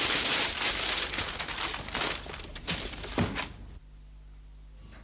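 Paper gift wrapping crinkling and rustling as a boxed parcel is unwrapped, with two sharper clicks about three seconds in. It stops about four seconds in, leaving only a low steady hum.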